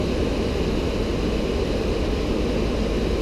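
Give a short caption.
Steady cockpit noise of a Boeing 737-800 in descent on approach: an even, unbroken rush of airflow and engine sound, deepest and strongest in the low end.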